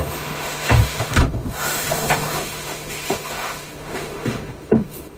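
Fridge door being swung shut: a few dull thuds and knocks in the first second and a half, and one more knock about five seconds in.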